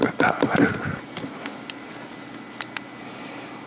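Quick fingertip taps on a tablet's glass touchscreen, about four in the first second at a steady beat over a counting voice, then they stop. The rest is near-silent room tone with a couple of faint clicks.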